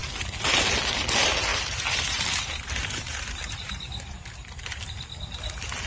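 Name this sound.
outdoor ambience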